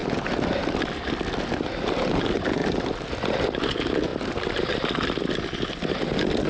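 Road bike ridden fast over cobblestones, with the handlebar-mounted camera shaking along: a loud, continuous rattling and drumming of tyres and frame on the stones.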